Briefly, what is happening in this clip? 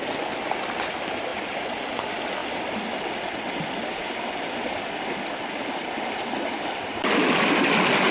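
Shallow boulder-strewn forest stream flowing steadily over stones.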